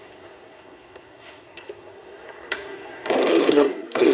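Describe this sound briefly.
Skew chisel cutting into wood spinning on a lathe, a rasping shaving sound. A quick run of short cuts comes first.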